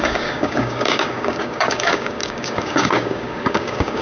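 Hands handling a cardboard hobby box and foil-wrapped trading-card packs: irregular crinkles and small sharp clicks, a few louder ones near the start, about a second in and about three seconds in.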